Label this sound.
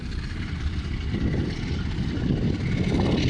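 diesel locomotive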